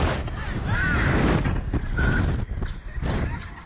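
Wind buffeting the onboard microphone of a swinging reverse-bungee ride capsule, with short shrieks and laughs from the two riders about a second in and again near two and three seconds.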